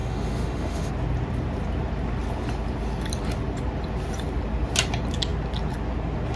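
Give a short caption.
Close-miked mouth sounds of a person chewing a biscuit: soft smacks and small scattered clicks over a steady low background hum.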